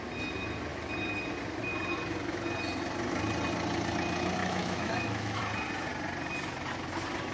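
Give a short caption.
Forklift engine running and revving.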